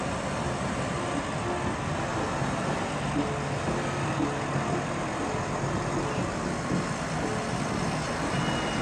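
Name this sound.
fire engine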